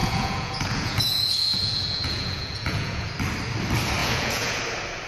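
A basketball bouncing on a hardwood gym floor during play, with repeated dull thuds. About a second in there is a long, high, steady squeak.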